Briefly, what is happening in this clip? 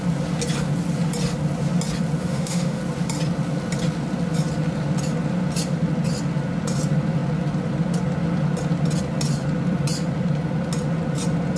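A wooden spatula scrapes and tosses fried rice around a wok in many short, irregular strokes over a steady sizzle of the rice frying.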